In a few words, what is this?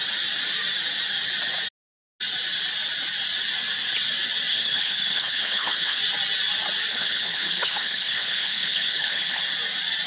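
insects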